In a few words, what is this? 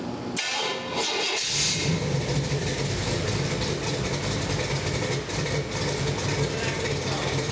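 car engine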